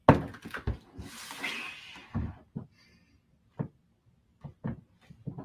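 A paper journal being handled and turned on a wooden table: a knock as it is moved, about a second of paper rustling and sliding, then a few light taps and knocks.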